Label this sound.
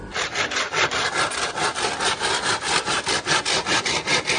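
hand saw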